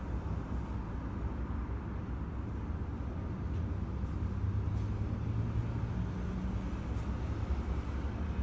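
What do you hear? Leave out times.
Inside an LM-99AVN tram standing still: a steady low rumble and hum inside the car, with road traffic passing outside.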